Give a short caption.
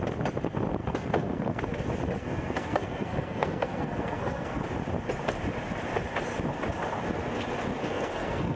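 Tatra T3 tram running along its track, heard from on board: a steady rumble of wheels and running gear with irregular clicks and clacks as the wheels cross rail joints.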